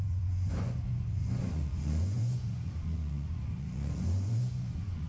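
SS Jaguar 3½ Litre's overhead-valve straight-six engine running under way. Its pitch rises twice, about one and a half seconds in and again about four seconds in, as it picks up revs.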